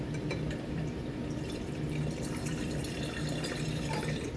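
Methoxide solution (sodium hydroxide dissolved in methanol) poured from a glass beaker into a flask of warm vegetable oil, trickling and splashing, strongest in the second half and stopping shortly before the end. A steady low hum runs underneath.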